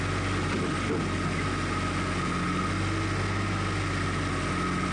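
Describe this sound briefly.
Komatsu PC50UU mini excavator's engine running steadily, its note shifting several times as the machine is worked on a truck's loading ramp.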